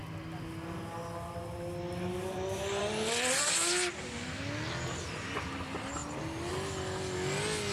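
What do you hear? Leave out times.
Drift cars revving hard as they slide through the corners, engine pitch climbing and dropping with each pull and lift, and tyres squealing and hissing as they smoke.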